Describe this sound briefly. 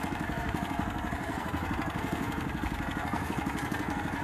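A small fishing boat's engine runs steadily under way, its fast even beat unchanging throughout.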